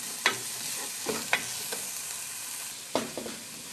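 Onions and garlic paste sizzling in hot oil in a pot while being stirred, with a few sharp knocks of the stirring utensil against the pot.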